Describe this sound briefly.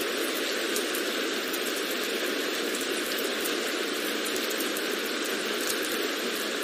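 Recorded rain ambience: a steady, even patter of rain with nothing below a low cutoff, and a few faint ticks of single drops.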